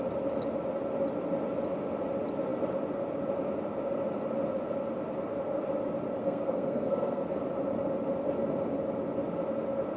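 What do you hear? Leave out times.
Steady road and engine noise of a car driving at highway speed, heard from inside the cabin.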